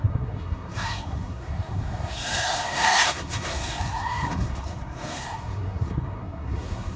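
Racing quadcopter's 2206 brushless motors spinning three-blade 5050 props, a whine that glides up and down in pitch as the throttle changes. It is loudest in a close pass a little past two and a half seconds in.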